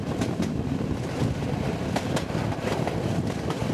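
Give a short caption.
Passenger train running along the line, heard from on board: a steady rumble of wheels on the rails, with scattered sharp clicks as the wheels pass over rail joints.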